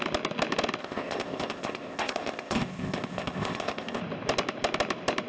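Mascletà fireworks: a rapid, irregular barrage of loud firecracker bangs, several a second, coming in clusters.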